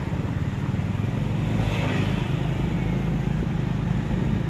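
Motorcycle taxi's engine running steadily under way, a continuous low rumble mixed with road and wind noise.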